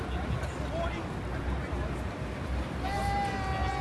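Busy street ambience: a steady low rumble of city traffic and crowd chatter. Near the end comes one long, held, drawn-out voice.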